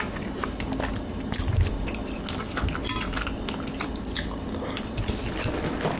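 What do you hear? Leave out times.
Close-miked chewing of a mouthful of marinated beef bulgogi and rice, with many small wet mouth clicks and smacks.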